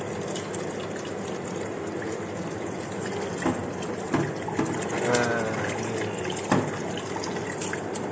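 Tap water running steadily from a kitchen faucet into a stainless steel sink, rinsing the used coffee grounds out of an espresso portafilter. A few short knocks come about three and a half, four and a half and six and a half seconds in.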